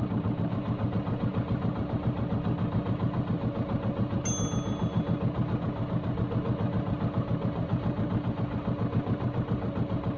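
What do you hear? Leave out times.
Small engine of an outrigger fishing boat running steadily with a fast, even putter.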